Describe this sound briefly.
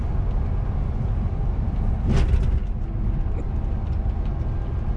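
Steady low rumble of a vehicle driving at expressway speed.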